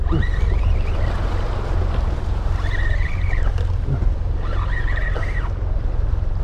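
Wind buffeting the microphone over a steady low rumble, with water lapping against a small boat while a spinning reel is cranked in. Two short high whines come through about three and five seconds in.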